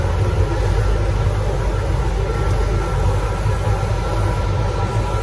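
Fedar FD61915A wide-format dye-sublimation textile printer running, with a steady machine hum and whir from its mechanism and cooling fans and a faint high whine.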